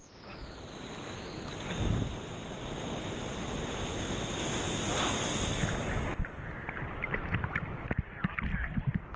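Waterfall pouring into a plunge pool, heard from the pool's surface as a loud, steady rush. About two-thirds of the way in the rush turns duller, and small splashes and laps of water against the waterproof camera come through.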